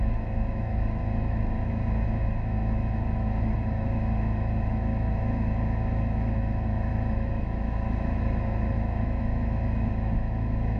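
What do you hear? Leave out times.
Motorboat engine running steadily at towing speed, over the rush of water churning in its wake.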